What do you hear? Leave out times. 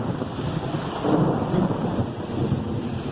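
Thunder rumbling over steady heavy rain falling on the forest canopy overhead.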